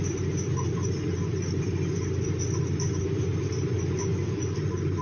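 Steady low background hum or rumble, even in level throughout, with a few faint light ticks.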